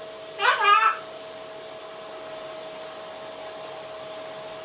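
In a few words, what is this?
parrot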